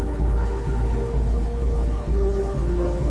A brass band plays at a local fest or a wedding party. Its sound carries through the air through the neighbourhood.
Auenstein, Switzerland, 22 August 2009, 20:04